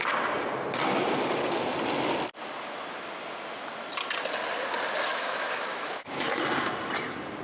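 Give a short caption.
Skateboard wheels rolling on city pavement, with several sharp knocks of the board popping and landing, over steady street noise.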